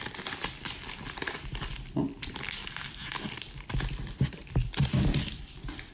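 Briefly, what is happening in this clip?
Foil wrapper of an Upper Deck hockey card pack crinkling and tearing as it is opened, with light clicks of cards handled between fingers. The crinkling comes in spells.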